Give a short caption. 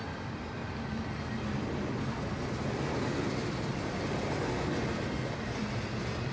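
Freight train of double-stack intermodal well cars rolling past at a steady speed.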